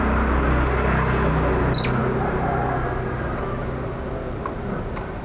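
A motor vehicle passing, its low engine hum swelling and then fading over a few seconds. About one and a half seconds in, a caged tailorbird gives one short, sharp, high chirp, and a few faint ticks follow near the end.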